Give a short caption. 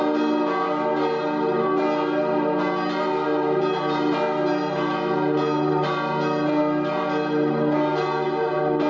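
Bronze church bells cast in 1888 by Rüetschi of Aarau, tuned to E-flat, G, B-flat and the E-flat an octave above, ringing together. Their strikes overlap in a dense, unbroken peal.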